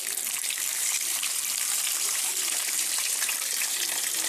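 Water falling in a steady stream from an upper plastic tray onto germinating maize seeds in the tray below, a continuous splashing hiss.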